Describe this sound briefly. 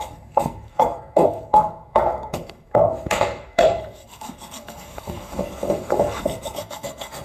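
Wooden pestle grinding dried coriander seeds in a clay mortar: a rough, gritty scraping.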